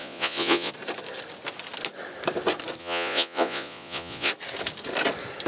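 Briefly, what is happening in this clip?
Irregular small metallic clicks, taps and scrapes of hand work at a car's rusted rear wheel arch, with no power tool running.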